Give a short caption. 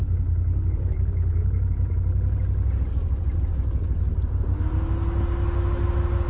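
ATV (quad bike) engine running while riding, with a heavy low rumble.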